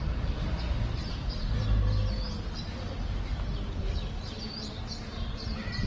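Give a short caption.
Small birds chirping over and over in short hooked calls.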